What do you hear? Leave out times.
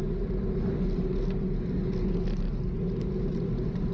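Steady wind rush buffeting the microphone of a bicycle-mounted action camera, with low tyre and road rumble underneath, unbroken while the bike rolls along at a steady pace.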